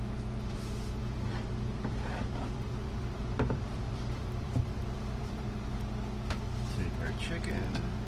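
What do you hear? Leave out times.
Occasional clicks and taps of a knife against a cutting board and plate as cut chicken thighs are moved onto a plate of rice, over a steady low machine hum.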